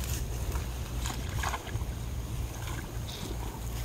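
Outdoor wind rumbling steadily on the microphone, with a few faint brief rustles.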